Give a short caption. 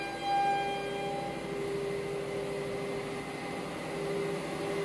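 CNC wood router spindle running at 18,000 rpm and cutting particleboard: a steady whine.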